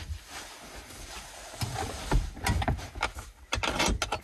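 Bungee cord hooks being unhooked and rattling against the van's fittings: a run of sharp clicks and small knocks, thickest in the last couple of seconds.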